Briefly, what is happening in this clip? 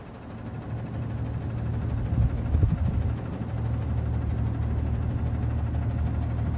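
Front-loading garbage truck's engine idling steadily.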